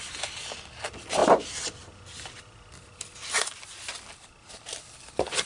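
Sheets of patterned craft paper rustling and sliding as they are handled, in several short bursts, the loudest about a second in.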